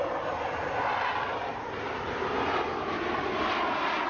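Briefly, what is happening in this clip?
Fighter jet flying past, its engine noise a loud, steady rush with a whine that slowly falls in pitch.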